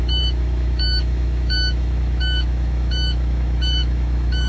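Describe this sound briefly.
MaxxForce diesel engine of an International ProStar+ truck idling steadily, heard from inside the cab.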